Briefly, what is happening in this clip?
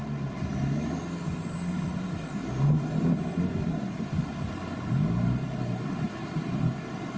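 Off-road 4x4 vehicle's engine revving up and down repeatedly.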